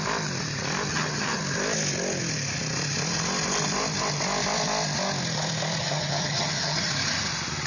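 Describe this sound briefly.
Yamaha Phazer MTX snowmobile's four-stroke twin, breathing through an aftermarket MBRP exhaust, revving up and down over and over as the sled struggles to climb a hill with too little snow.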